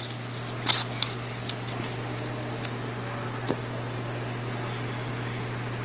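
Steady chirring of insects over a constant low hum, with a few faint taps about a second in and again near the four-second mark.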